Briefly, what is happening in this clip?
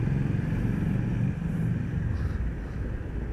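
Motorcycle engine running steadily while riding.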